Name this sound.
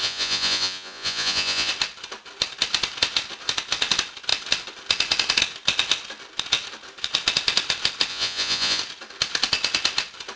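clicking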